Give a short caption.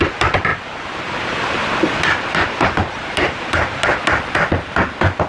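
Wooden mallet knocking on solid-wood door-frame posts and rails, driving the pieces together.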